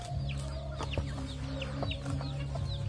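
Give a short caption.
Chickens clucking.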